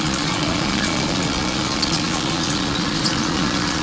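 Aquarium filter running: a steady trickle of water with faint scattered drips and a low steady hum.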